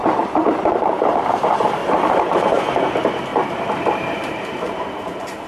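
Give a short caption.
Trenitalia ETR 521 'Rock' double-deck electric multiple unit pulling out of the station and passing close by, its wheels clattering in rapid clicks over the rail joints with a steady whine underneath.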